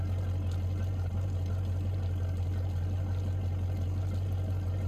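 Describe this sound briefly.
Boat's inboard V8 engine idling steadily on the trailer with water and pink antifreeze splashing out of its exhaust as it draws antifreeze through the cooling system for winterization.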